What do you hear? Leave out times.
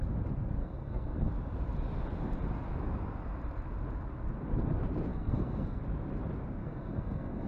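Wind rushing over a bicycle-mounted camera's microphone while riding.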